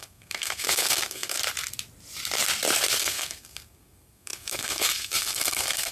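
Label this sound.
plastic bag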